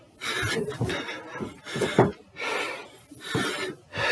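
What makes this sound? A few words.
breathing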